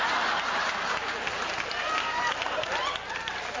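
Studio audience laughing and applauding in a steady, dense wash.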